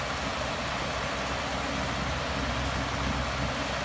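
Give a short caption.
Photovoltaic pile drilling machine's engine running steadily.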